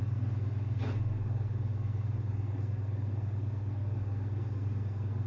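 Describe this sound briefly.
A steady low hum.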